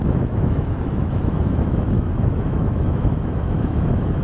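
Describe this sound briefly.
Wind buffeting the microphone while riding, a steady low rushing noise with no breaks, mixed with the noise of the moving ride.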